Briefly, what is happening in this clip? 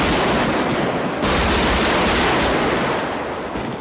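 Sustained automatic rifle fire, with rapid shots following one another almost without a break.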